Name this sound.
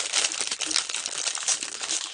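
foil wrapper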